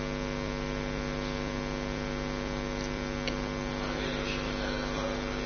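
Steady electrical mains hum, a low buzz with many evenly spaced overtones, with a couple of faint clicks near the middle.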